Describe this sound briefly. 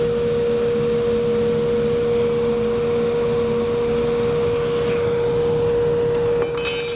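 Woodshop machine motor running with a steady whine and noise.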